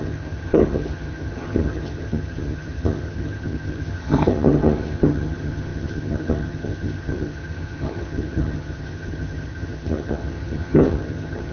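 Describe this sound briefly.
Fireworks going off outside, heard muffled through a window: scattered bangs and pops.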